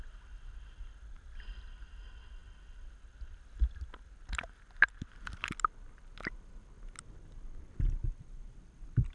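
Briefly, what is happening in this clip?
Water sloshing and lapping against a head-mounted camera housing at the surface, muffled by the diver's hood.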